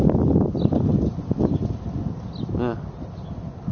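Rustling and knocking of a handheld camera on the move outdoors, loudest in the first second and a half, with a few faint, short bird chirps in the background.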